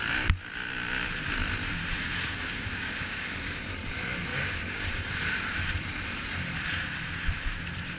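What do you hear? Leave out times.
Dirt bike engine running under changing throttle on a rough trail, heard from a camera on the bike, with heavy wind noise on the microphone and scattered knocks from bumps.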